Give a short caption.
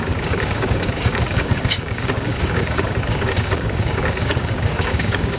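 Crossley Brothers horizontal stationary engine running steadily, its valve gear clicking as it works.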